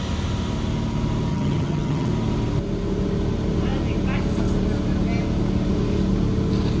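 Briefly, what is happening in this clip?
Heavy diesel engine of a mobile crane or truck running steadily, a low even hum.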